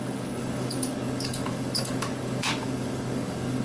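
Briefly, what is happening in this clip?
Small Phillips screwdriver turning a tiny screw into the rear contact plate of a Canon 50mm f/1.8 II lens: a scatter of light metallic clicks.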